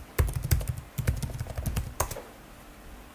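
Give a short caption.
Typing on a computer keyboard.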